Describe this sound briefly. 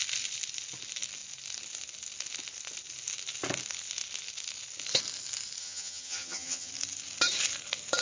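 Broccoli sizzling in a hot wok, stirred with a metal spatula that scrapes and knocks against the pan now and then. The sizzle eases off gradually.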